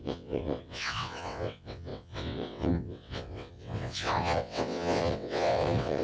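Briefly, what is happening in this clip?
Ice being bitten and chewed.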